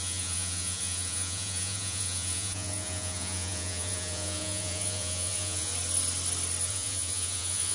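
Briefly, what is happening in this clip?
Soda blaster spraying baking soda against a fibreglass sailboat hull, stripping the old ablative bottom paint: a steady blasting hiss over a low, even hum.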